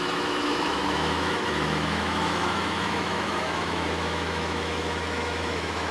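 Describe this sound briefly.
John Deere tractor's diesel engine running steadily as it hauls a loaded silage trailer.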